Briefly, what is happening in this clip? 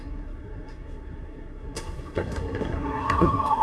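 JR East 651-series train standing at a station, its equipment humming steadily.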